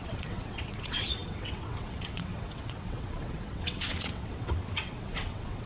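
Common grackle picking and pecking at mixed seed and corn in a wooden tray feeder: scattered sharp clicks and taps, thickest about two-thirds of the way through, over a low wind rumble.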